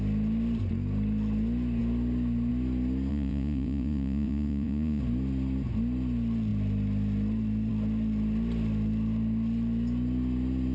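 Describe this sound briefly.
Polaris RZR 800 side-by-side's twin-cylinder engine running steadily under throttle on a dirt trail, heard from inside the cab, with a few brief dips in revs.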